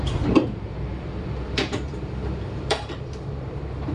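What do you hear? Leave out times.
Sugared water at a rolling boil in a clay pot, a steady bubbling rumble and hiss.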